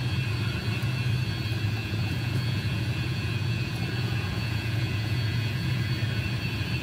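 Steady low machine-like hum with a faint even whine above it, unchanging in level.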